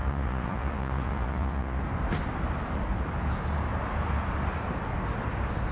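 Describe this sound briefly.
Steady road traffic noise: a constant rumble of cars passing on a busy street.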